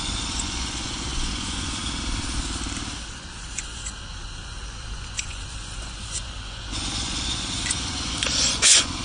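Rough scrubbing and scraping on a small brushless fan motor's rotor and stator to clear corrosion, in two spells, over a steady low rumble. A single sharp click near the end is the loudest sound.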